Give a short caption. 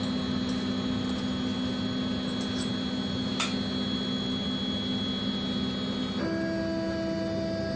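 Hyrel 3D printer running a print: its stepper motors whine as the two-head carriage moves.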